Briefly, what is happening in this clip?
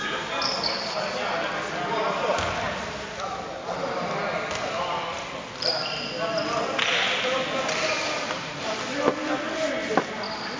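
Handball play in an echoing sports hall: players' voices calling out, the ball bouncing on the wooden court, and short high squeaks.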